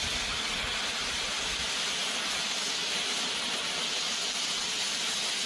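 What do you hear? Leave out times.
Matchsticks of a model airplane burning, giving a steady rushing, hissing flame noise.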